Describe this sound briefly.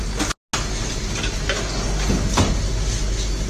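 Hot oil sizzling steadily as sesame-topped rounds of date-bread dough deep-fry in a wide pan, with a few faint clicks.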